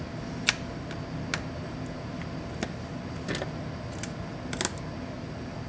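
About six light, sharp clicks and taps of a small screwdriver and fingers on the plastic bezel and metal hinge of a laptop display assembly, scattered irregularly, the loudest about a second in and near five seconds in. A steady low hum runs underneath.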